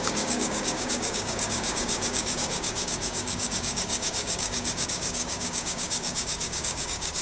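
Marco Raffine 1700 coloured pencil shading lightly back and forth on paper: a fast, even run of scratchy rubbing strokes that stops shortly before the end.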